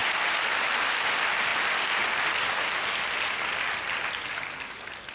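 Congregation applauding: many hands clapping steadily, then dying away over the last second or two.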